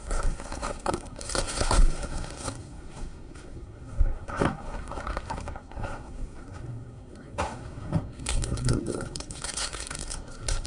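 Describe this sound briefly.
A 2015 Topps High Tek football hobby box being opened and its foil-wrapped card pack handled and torn open: irregular rustling, scraping and crinkling of cardboard and foil.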